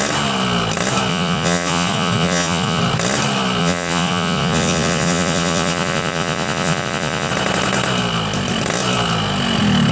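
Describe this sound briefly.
Cold two-stroke motorcycle engine with an aftermarket Boban C33 exhaust idling.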